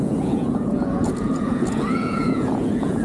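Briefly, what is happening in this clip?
Bolliger & Mabillard floorless steel roller coaster train running at speed, heard from a front-row seat.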